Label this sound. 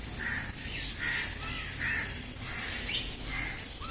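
animal calls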